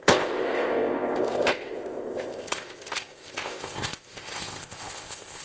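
A sudden sharp crack about a third of half a second in, then a second or so of loud rustling, followed by scattered snaps and crackles of dry brush and twigs as a person pushes through dense undergrowth.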